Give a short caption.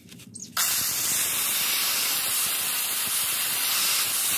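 Electric angle grinder with a sanding disc running against a sword handle, a steady loud hissing rush with a faint high whine.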